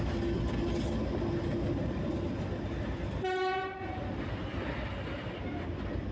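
Freight train of open-top wagons rolling past at speed, with steady wheel-on-rail noise and clickety-clack. A single short train horn blast of about half a second sounds about three seconds in.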